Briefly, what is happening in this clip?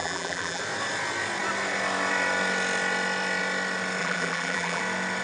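Electric power tool running with a continuous motor whine that shifts in pitch a few times.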